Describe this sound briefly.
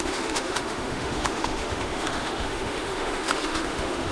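Steady hiss of the monkfish stew simmering in an open stainless cataplana, with a few light clicks as razor clams are laid in the pan.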